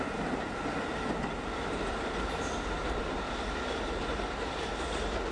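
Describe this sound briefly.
New York City subway train running through the station.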